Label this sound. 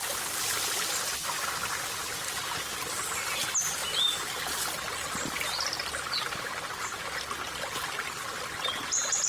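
stream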